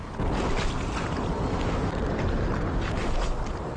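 Wind buffeting the camera's microphone over harbour water lapping at shoreline rocks, with a scattering of light clicks.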